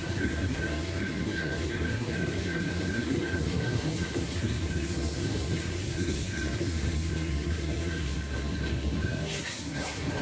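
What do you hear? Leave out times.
BNSF grain train of covered hopper cars rolling past.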